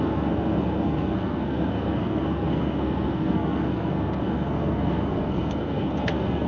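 Steady road and engine noise inside a car's cabin while driving at motorway speed, with a faint constant hum and a few light ticks about five and a half seconds in.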